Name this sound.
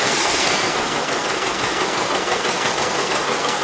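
tractor engine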